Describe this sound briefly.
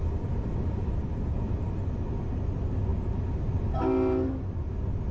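A V/Line A class diesel locomotive under way, heard from the cab as a steady low rumble.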